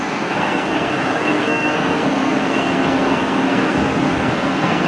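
Container freight train's wagons rolling past on the rails: a steady rumble with faint, thin high and low tones running through it.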